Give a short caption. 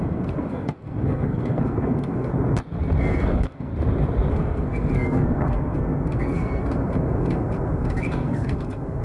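Fireworks display.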